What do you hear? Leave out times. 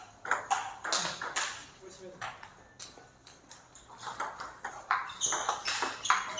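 Table tennis rallies: the ball clicking back and forth between the paddles and the table in quick runs of hits, with short pauses between points.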